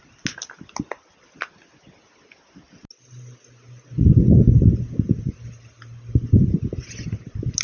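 A few sharp clicks, then a cigar being lit with a lighter and drawn on: from about three and a half seconds in, a run of loud, rapid low puffs and pops over a faint steady hum.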